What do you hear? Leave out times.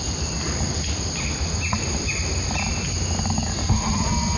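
Rural outdoor ambience.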